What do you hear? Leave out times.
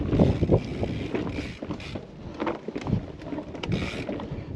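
Mountain bike being ridden over rough sandstone slickrock: the bike rattling and clattering, with many sharp knocks and clicks from tyres, chain and frame on the rock.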